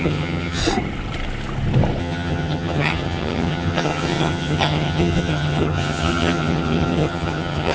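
Boat engine droning steadily at sea, with water splashing against the hull and wind on the microphone; now and then a short knock.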